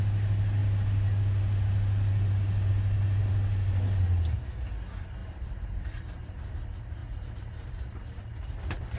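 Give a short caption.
1951 Ford F-1 truck's engine and exhaust heard from inside the cab while it drives, a deep low drone.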